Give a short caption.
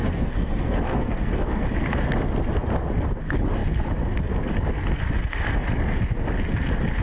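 Wind buffeting a chest-mounted GoPro camera's microphone while cycling, a loud continuous rumble.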